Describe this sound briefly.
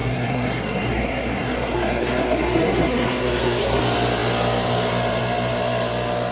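Zero-turn mower engine running steadily.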